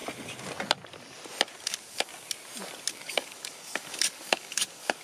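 A tubeless mountain bike tyre being inflated on its rim without sealant: sharp, irregular clicks and ticks, a few a second, over a low hiss.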